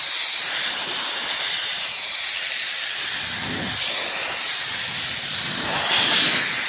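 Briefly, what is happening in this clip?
Water running steadily from a hose over a car body panel during hand wet sanding of primer-filler, a continuous hiss. Over it come irregular rasping strokes of the sanding block on the wet surface.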